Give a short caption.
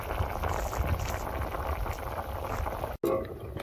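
Curry bubbling at a rolling boil in a metal pot over a wood fire.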